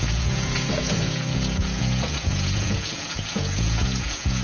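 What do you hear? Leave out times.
Masala-coated fish shallow-frying in coconut oil on a tawa, the oil sizzling steadily, with a spoon working through the pan as the masala is spread over the fish.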